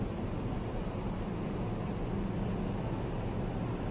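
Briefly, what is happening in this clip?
Steady running noise of a KMB double-decker bus standing with its engine running beside the stop, a low engine hum under a constant wash of noise that holds the same level throughout.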